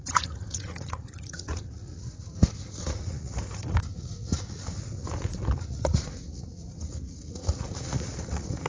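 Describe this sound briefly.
Hands squeezing and crumbling a water-dipped chunk of cement into loose cement powder: wet crunching and dripping, with scattered sharp cracks as pieces break off.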